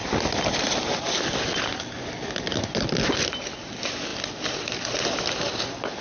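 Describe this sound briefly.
Large cardoon leaves and stalks rustling and crackling as stalks are cut and pulled from the plant, in irregular bursts.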